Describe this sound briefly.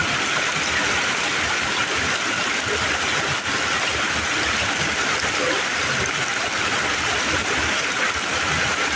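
Small rocky mountain creek rushing and splashing over stones in little cascades, a steady, even hiss of running water.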